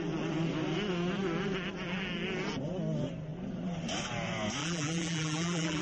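Motocross dirt bike engines buzzing and revving, several at once, their pitch rising and falling as the riders work the throttle.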